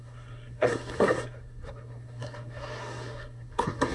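Hands handling small cosmetic items in a cardboard subscription box: a sharp click about a second in, then soft rustling and scraping, and a few light taps near the end.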